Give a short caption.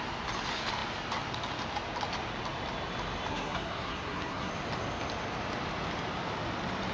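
Steady rush of city street traffic heard from high above an avenue.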